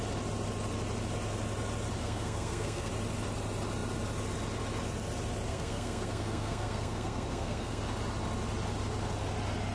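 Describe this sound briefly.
New Holland 5620 tractor's diesel engine running steadily under load while it drives a tractor-mounted reaper cutting standing crop, a constant low-pitched engine note with the reaper's machinery running along with it.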